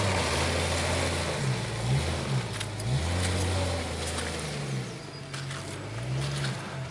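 Jeep Cherokee XJ engine revving up and down under throttle, its pitch rising and falling several times, fading as the Jeep pulls away across muddy ground.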